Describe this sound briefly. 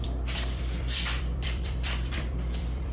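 Cardboard juice boxes being picked up and set down on a refrigerator's wire shelf: scattered soft knocks and rustles over a steady low hum.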